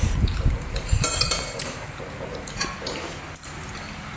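Cutlery and dishes clinking at a meal table, with dull handling knocks at first and a few short clinks about a second in and again near three seconds.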